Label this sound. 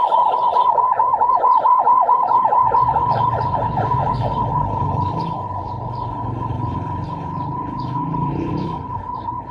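siren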